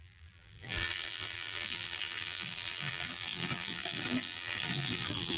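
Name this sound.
water faucet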